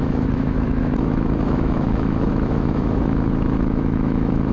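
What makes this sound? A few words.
motorcycle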